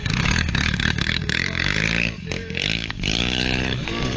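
Quad ATV engine revving up and down twice, with wind buffeting and rushing over the microphone.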